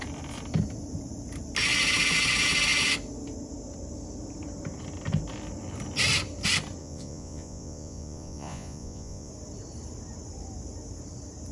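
Ryobi cordless drill driving a screw into an RV door latch plate: one steady run of about a second and a half, then two short bursts a few seconds later, with a few light knocks.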